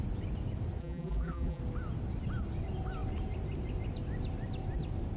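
Steady low rumble of wind and water on an open lake. Faint distant birds call over it: four short rising-and-falling notes about half a second apart, then a few fainter, higher chirps.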